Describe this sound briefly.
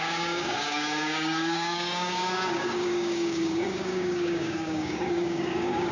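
Formula One car's engine at racing speed through a corner.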